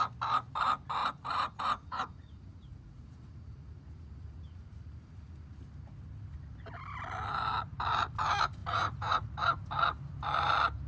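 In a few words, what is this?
chicken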